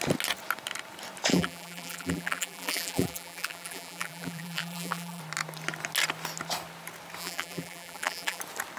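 Small metal hand tools clicking and scraping against the plastic chassis of a model locomotive as a plastic part is pried loose: scattered light taps, the loudest about five and a half seconds in.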